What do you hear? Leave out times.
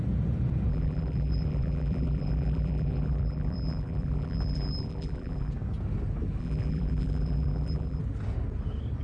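Class C motorhome's engine running, heard from inside the cab as the rig is maneuvered on soft dirt trying to level out.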